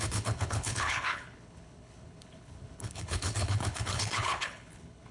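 Kitchen knife sawing down through raw shad fillet onto a plastic cutting board: two runs of quick back-and-forth strokes, with a pause between.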